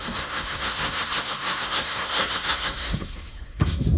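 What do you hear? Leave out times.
Acacia lasiocalyx seed being shaken in a sieve.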